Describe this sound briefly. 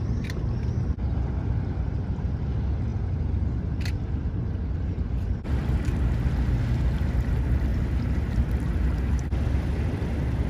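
Steady low rumble of a large motor-sailing yacht's engines and propulsion as it manoeuvres slowly in harbour, with water noise and a few faint clicks.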